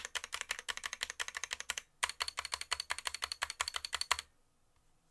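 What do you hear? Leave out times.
Typing on a GamaKay MK61 keyboard with stock, unlubricated Gateron optical yellow linear switches.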